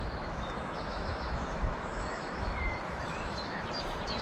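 Small birds chirping in short, high calls over a steady rush of river and wind noise, with low rumbles from wind on the microphone.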